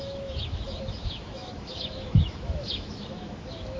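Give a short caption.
Outdoor birdsong: birds chirping over and over in quick short high notes, with some lower, drawn-out calls mixed in. A low rumble runs underneath.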